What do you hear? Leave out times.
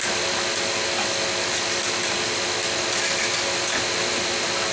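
Small electric motor of a model diesel locomotive whirring steadily as it runs on a test track, with scattered light clicks of the model being handled on the rails.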